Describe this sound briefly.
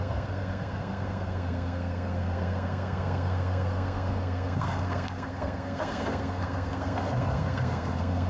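Cat 320D excavator's diesel engine running steadily as it digs and lifts a bucket of rocky soil.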